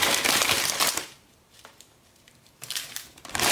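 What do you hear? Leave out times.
Plastic-foil instant noodle packet crinkling and crackling as it is handled, opened and crumpled, with the dry noodle block pulled out; the crinkling comes in several loud spells with short pauses, after a quieter start of faint clicks.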